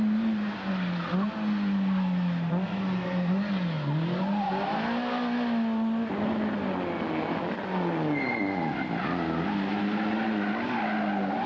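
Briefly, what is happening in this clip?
Rally car engine revving hard, its pitch rising and falling again and again with throttle lifts and gear changes through tight turns. Tyres squeal as the car slides through the corners.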